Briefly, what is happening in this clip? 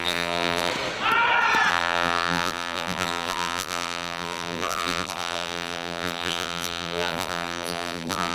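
Pickleball play in a large gym: the hard plastic ball popping off paddles and bouncing on the hardwood floor, from this court and the courts around it, over steady players' chatter from around the hall.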